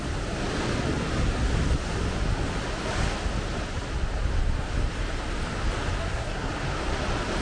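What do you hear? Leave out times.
Sea waves surging and breaking against the base of a rocky cliff and cave mouth, with wind buffeting the microphone.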